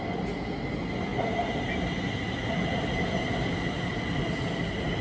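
Kaohsiung MRT metro train pulling into an underground station behind platform screen doors: a steady rumble of wheels on rail with a steady high whine over it.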